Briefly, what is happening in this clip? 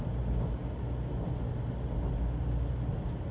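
Shinkansen bullet train running, heard from inside the passenger cabin.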